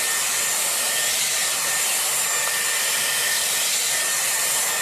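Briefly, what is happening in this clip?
Dyson Airwrap running with its round brush attachment as it dries and shapes a section of hair: a steady rush of air with a thin, high, constant whine over it.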